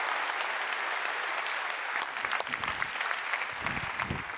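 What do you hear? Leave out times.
Audience applauding.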